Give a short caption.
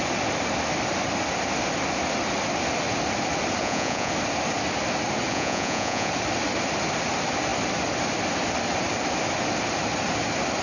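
Water pouring through the open spillway gates of a large dam and crashing into the river below: a loud, steady rush of white water.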